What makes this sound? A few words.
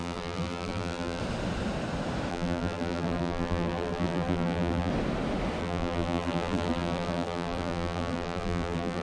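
surf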